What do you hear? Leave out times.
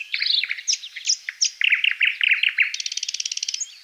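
Songbirds singing from a recorded nature-sound backdrop: several bouts of fast trills mixed with short chirps, separated by brief pauses.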